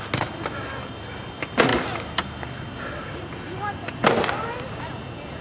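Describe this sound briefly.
An axe chopping into a log in an underhand chop.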